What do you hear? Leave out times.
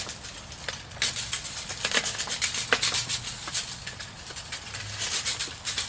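A seasoning shaker shaken hard over food, giving rapid rattling bursts with short pauses between them.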